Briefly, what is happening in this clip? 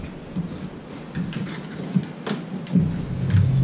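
Scattered knocks, clicks and bumps of a person moving about inside a fibreglass bass boat and handling tools and parts at the console.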